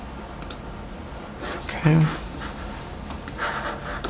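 A few faint, sharp clicks, two close together early on and a couple more near the end, in a quiet room.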